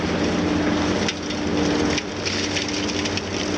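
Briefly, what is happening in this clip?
High-reach demolition excavator (Liebherr 954 with its six-cylinder diesel) running under load with a steady droning tone, while its attachment breaks up concrete at the top of a wall. Crunching, cracking and falling rubble clatter on and off throughout.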